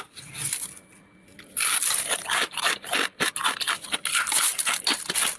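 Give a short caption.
Metal spoon scraping thick frost from the inside of a freezer in rapid repeated strokes, with a few short pauses.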